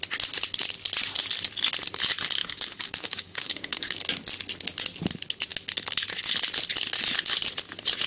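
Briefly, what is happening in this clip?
Foil wrapper of a Yu-Gi-Oh! booster pack crinkling steadily as it is handled and torn open.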